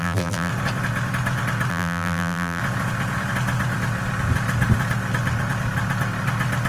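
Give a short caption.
Two-stroke paramotor engine idling steadily.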